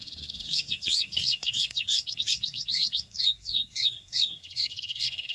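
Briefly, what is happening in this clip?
Sooty-headed bulbul fledglings giving begging calls.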